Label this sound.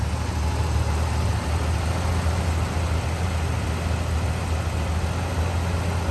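truck engine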